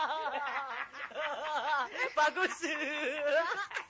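A voice laughing in short, quickly repeated bursts, a snickering laugh, with some further voiced sounds in the later part.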